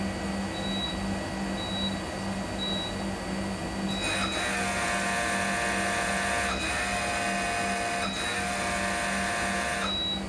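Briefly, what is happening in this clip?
Okuma lathe spindle motor, run by a VACIII D22 spindle drive under test after repair.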